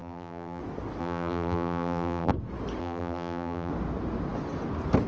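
A car door being shut on a Hyundai i30: one sharp knock about two seconds in, then a lighter click about four and a half seconds in, over steady outdoor background noise.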